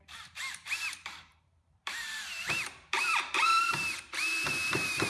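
Cordless drill-driver driving wood screws into a pine bench leg. It gives a couple of short bursts, then longer runs from about two seconds in, with a whine that bends in pitch as the screws bite.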